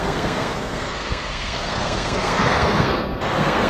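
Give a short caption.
Small sea waves breaking and washing up a shingle beach.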